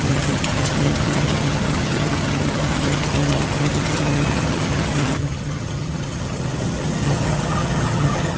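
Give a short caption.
Torrential rain pouring down and floodwater rushing across pavement, a steady dense hiss.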